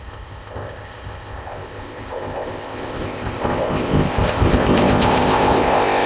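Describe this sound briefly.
An LMS Black Five steam locomotive and its train of coaches running through a station at speed.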